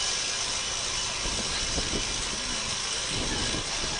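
An engine running steadily at idle, unchanging.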